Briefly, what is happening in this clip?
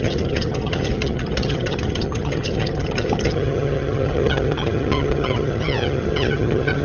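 Shih Tzu puppies licking and mouthing the stainless-steel nozzle of a cage water bottle, a fast run of small clicks and wet licking sounds over a steady low hum.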